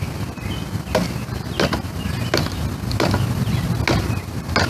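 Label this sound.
wood batoning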